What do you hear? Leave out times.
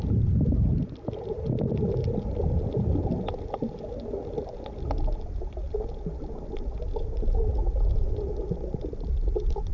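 Water moving around a camera held underwater: muffled, uneven low rumbling and gurgling.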